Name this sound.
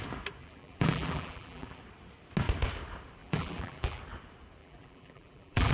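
fireworks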